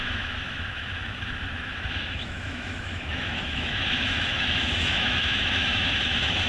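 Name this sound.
wind noise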